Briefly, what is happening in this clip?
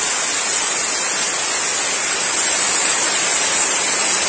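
Heavy rain falling steadily as a dense, even hiss.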